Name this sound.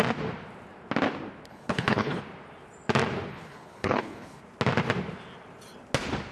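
fireworks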